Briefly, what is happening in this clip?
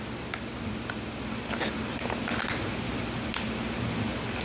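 Clear plastic bag crinkling as a wax tart inside it is handled.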